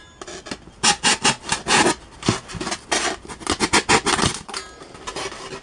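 Razor saw cutting through a block of hard-grade balsa foam with quick back-and-forth strokes, about two to three a second, starting about a second in.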